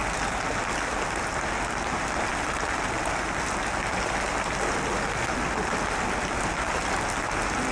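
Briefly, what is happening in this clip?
Steady rain falling: an even hiss dotted with many small, quick drop ticks.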